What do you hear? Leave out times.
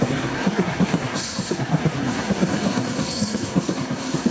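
Freight train wagons rolling past at speed, the wheels clattering in a steady run of clicks on the rails.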